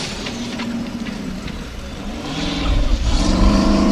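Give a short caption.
Formula Offroad buggy's engine revving hard in repeated surges as it climbs a steep gravel hill, the pitch rising and falling with the throttle.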